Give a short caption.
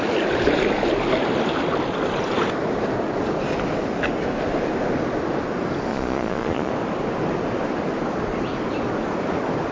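Steady rush of fast river water through a rapid.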